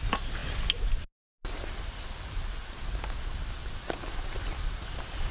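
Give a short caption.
Hot oil sizzling and crackling in a wok as skewered meatballs and fish cakes deep-fry, with a few light clicks.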